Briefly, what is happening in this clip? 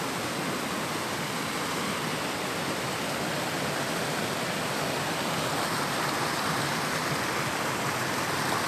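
Small hillside stream cascading over rocks: a steady, loud rush of water close by.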